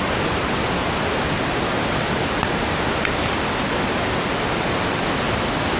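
Steady, even outdoor hiss with two sharp clicks about two and a half seconds in, a little over half a second apart.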